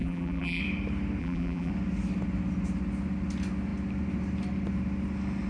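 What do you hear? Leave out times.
Steady hum of a SEPTA Broad Street Line subway car standing at a station.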